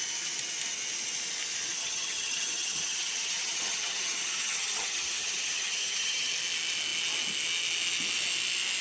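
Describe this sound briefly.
Small N scale diesel switcher model running slowly, its tiny motor and gears giving a steady high-pitched whine with faint ticks from the wheels on the track, growing a little louder.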